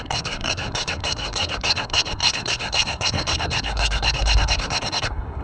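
A file scraping in rapid back-and-forth strokes across the freshly cut end of a bicycle cable housing, squaring it off flat and flush. The strokes stop a little before the end.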